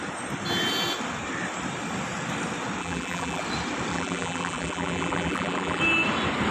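Busy road traffic heard from above: a steady rush of passing cars, buses and trucks, with two short horn toots, a faint one about half a second in and a louder one near the end.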